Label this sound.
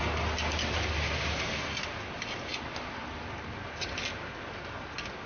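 tool clinks, rain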